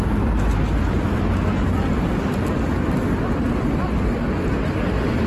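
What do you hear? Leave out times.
City street traffic.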